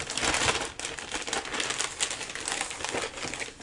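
Plastic poly mailer bag crinkling and rustling as it is folded up around a cardboard DVD mailer inside it.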